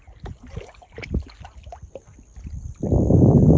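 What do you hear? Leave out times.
Small wind-driven waves faintly lapping and trickling at the edge of a shallow lake.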